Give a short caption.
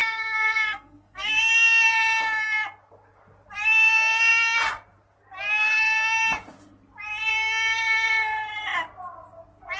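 Tabby cat meowing for food.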